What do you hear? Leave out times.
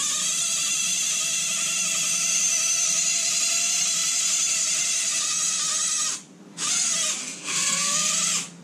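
Axial Capra 1.9 RC rock crawler's electric motor and gear drive whining in bursts as the throttle is worked, the pitch wavering up and down with speed.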